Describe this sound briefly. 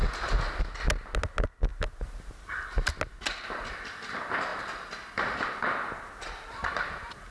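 Paintball markers firing quick strings of sharp pops, echoing in a large indoor hall.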